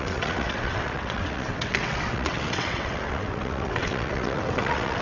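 Ice hockey play: skates scraping and hissing on the ice, with a few sharp clacks of sticks and puck, the loudest a crack near the end.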